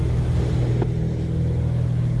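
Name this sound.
boat engine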